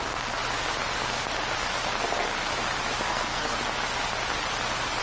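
Steady hiss of an old recording, with a faint low hum and a couple of small clicks.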